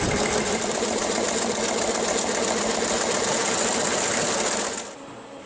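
A small machine running with a fast, even mechanical clatter that stops suddenly near the end, leaving a few faint clicks.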